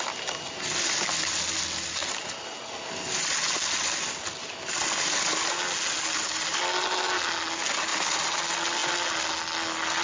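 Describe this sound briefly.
Hart vacuum running over carpet and sucking up a heap of beans, pennies and fluff, the hard bits clattering and clinking through the floorhead in repeated loud surges as it passes over the pile.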